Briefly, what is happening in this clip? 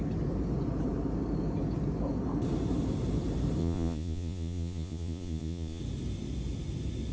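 Jet airliner cabin noise heard from a window seat: a steady low rumble of engines and rushing air. It changes suddenly several times as separate clips from different stages of the flight are cut together.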